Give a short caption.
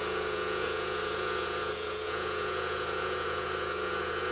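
Scroll saw running steadily, its blade cutting through a mounted photograph.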